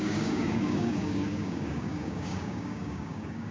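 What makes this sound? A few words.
motorcycle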